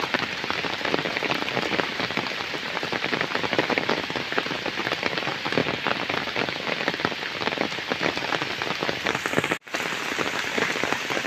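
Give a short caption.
Heavy rain falling steadily on flooded ground, a dense patter of countless drops.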